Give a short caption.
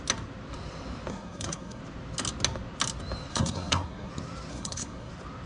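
Metal hand tool clinking and knocking against bolts and brackets under a car engine while the power steering belt is being loosened. About a dozen short, sharp clinks come at irregular intervals.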